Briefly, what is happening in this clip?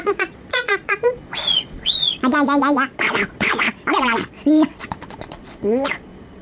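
A man making silly wordless noises with his voice.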